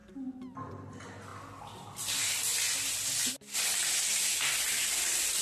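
Water gushing and spraying out of a plastic PVC ball-cock float valve and splashing over its float ball, a loud steady hiss that starts suddenly about two seconds in. The float hangs low, so the valve is wide open and the tank is filling. The sound drops out for an instant about halfway through.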